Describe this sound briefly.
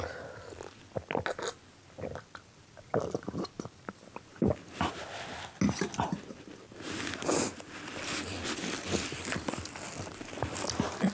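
A person chewing and biting crunchy food close to the microphone, with scattered crisp clicks and crunches.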